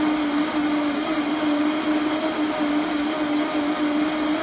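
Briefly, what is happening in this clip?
Vitamix blender running at high speed, a loud steady motor whine with the rush of liquid churning in the jar.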